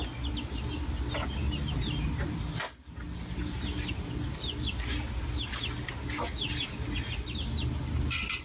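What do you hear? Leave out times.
Chickens clucking and peeping in a coop, with many short high chirps, light metal clinks, and a steady low hum underneath.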